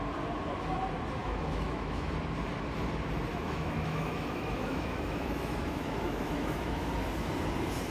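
Delhi Metro train running past the platform: a steady rumble with a faint running whine.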